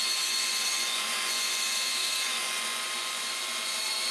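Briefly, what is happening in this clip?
Compact trim router running steadily as it cuts a circular groove into a live-edge ash slab.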